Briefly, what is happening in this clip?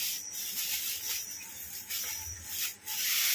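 Clear plastic wrapping rustling and crinkling as a tripod wrapped in it is handled, with a few sharper crackles.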